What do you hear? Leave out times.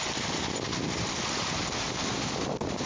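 Steady rushing of wind buffeting the camera microphone.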